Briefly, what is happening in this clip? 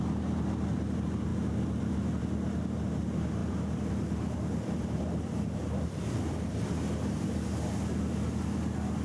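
Boat diesel engine running with a steady low drone, over a wash of water and wind on the microphone.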